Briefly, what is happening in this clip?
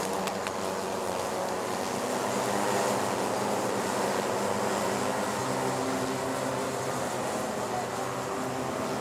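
A pack of Rotax Micro Max cadet karts' 125cc two-stroke engines racing past, several engine notes overlapping and rising and falling in pitch.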